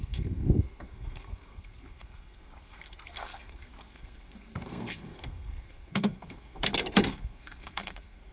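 A landed fish splashing at the water's surface beside a canoe as it is grabbed by hand, then several sharp knocks and thumps against the canoe as it is brought aboard. A low rumble at the start.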